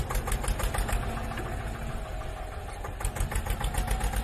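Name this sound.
tractor engine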